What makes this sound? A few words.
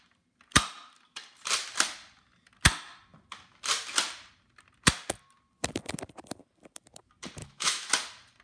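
nerf blaster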